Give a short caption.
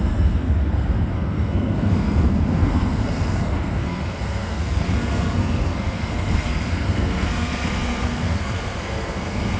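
Electric motor and propeller of a Ripmax WOT 4 Mk2 Foam-E radio-controlled plane whining in flight, the pitch rising and falling as the throttle changes, over a steady low rumble.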